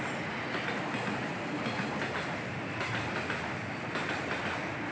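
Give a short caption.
D18E-602 diesel locomotive hauling a freight train past at close range.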